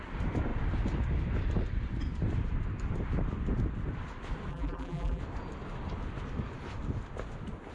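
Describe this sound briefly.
Wind buffeting the microphone, with road traffic going by on the street.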